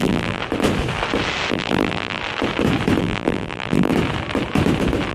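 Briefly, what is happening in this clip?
Fireworks display.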